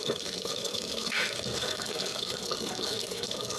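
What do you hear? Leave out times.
Chicken curry simmering in an open clay handi, bubbling and popping softly and steadily.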